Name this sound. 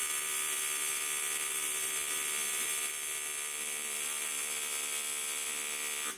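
welding arc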